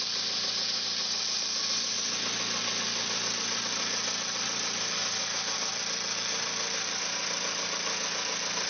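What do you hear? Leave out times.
Small twin-cylinder double-acting oscillating model steam engine running fast and steadily on compressed air, a rapid mechanical clatter with air hissing from its exhausts.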